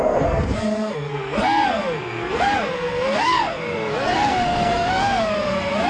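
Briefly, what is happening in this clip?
FPV quadcopter's brushless motors whining.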